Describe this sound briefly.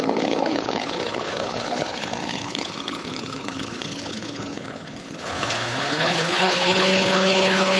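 Gas-powered lawn edger's two-stroke engine running.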